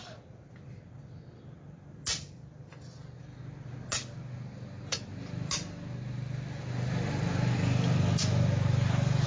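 Wooden xiangqi pieces clacked down hard on the board: five sharp clacks, the loudest about two, three and a half and five and a half seconds in. From about six and a half seconds in, a low engine drone builds up underneath.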